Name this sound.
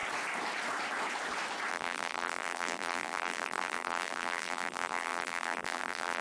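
audience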